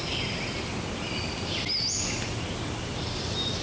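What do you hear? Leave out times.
Woodland birdsong: scattered chirps throughout.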